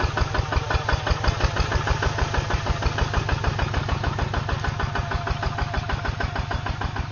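Kubota ZT155 walking tractor's single-cylinder diesel engine chugging steadily under load as it pulls a disc plow through soil, a fast even beat of firing strokes. It grows slightly fainter in the second half as the tractor moves away.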